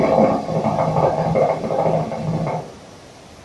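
Hookah water bubbling in the glass base as a draw is taken through the hose. It is a steady gurgle that stops about two and a half seconds in.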